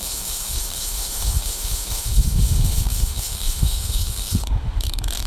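Steady rush of a flowing river, with gusts of wind buffeting the microphone in low rumbles that are strongest around the middle.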